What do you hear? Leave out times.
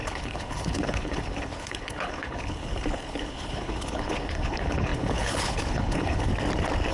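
Mountain bike riding over dirt singletrack.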